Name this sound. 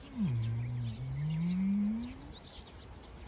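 animal call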